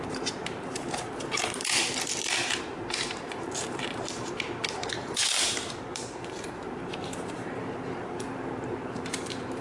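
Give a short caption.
Thin clear plastic protective film crinkling and crackling as fingers handle and peel it from the aluminium back of an iPad.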